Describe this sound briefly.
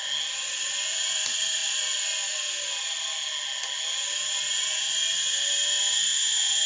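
Samsung washing-machine universal motor spinning with no load, driven from a bench power supply.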